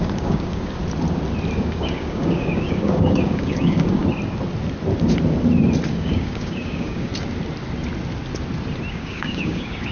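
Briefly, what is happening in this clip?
Thunder rumbling in a rainstorm.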